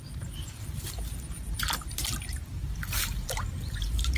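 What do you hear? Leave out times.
Scattered knocks, clicks and rustles as a woven bamboo fish trap is handled among grass in shallow water, over a low rumble.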